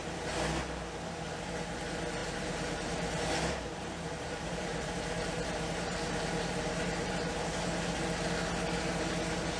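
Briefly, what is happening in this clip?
Mopar 408 stroker small-block V8 idling steadily early in its first run in the truck.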